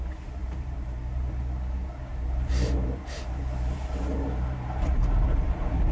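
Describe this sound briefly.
Gondola cable-car cabin running along its haul cable, heard from inside the cabin: a steady low hum and rumble.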